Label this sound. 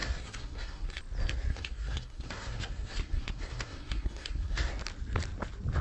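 footsteps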